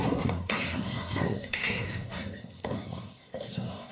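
Wooden spatula stirring and scraping chicken pieces around a metal pan as they fry, with sharp knocks of the spatula against the pan about 0.5 and 1.5 seconds in.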